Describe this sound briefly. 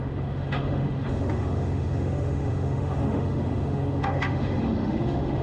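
Steady low drone of a pollock trawler's engines and machinery on the open trawl deck.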